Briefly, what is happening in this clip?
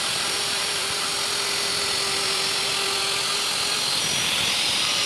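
Electric hand router running at speed, its small bit carving grooves into a wood panel.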